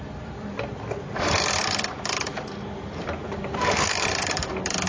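Hero Honda Passion 100cc engine being kicked over with the kick-starter, two main ratcheting cranking bursts of about half a second each with shorter ones after; the engine is turned to check for current in a magneto wire.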